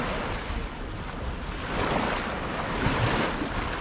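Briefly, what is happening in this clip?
Small sea waves breaking and washing up a sandy beach.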